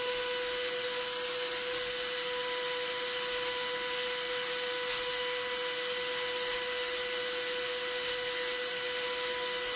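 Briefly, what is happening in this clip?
CNC milling machine's high-speed spindle running while a small end mill cuts a metal mold block under flood coolant: a steady whine of several held tones over a hiss.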